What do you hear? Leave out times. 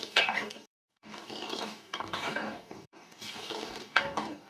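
Kashmiri pink tea decoction (green-tea kahwa) being beaten in a pot with a metal utensil: clinking and scraping against the pot with liquid splashing, in uneven bursts. This is the aerating step that brings out the tea's pink colour.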